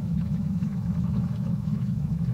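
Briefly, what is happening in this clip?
Steel wheels of a 7¼-inch gauge coach bogie running along the track: a steady low rumble with occasional sharp clicks.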